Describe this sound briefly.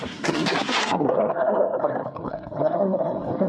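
Wind noise on the microphone and water sloshing around a small boat.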